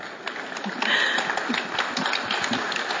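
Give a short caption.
Audience applauding: many hands clapping.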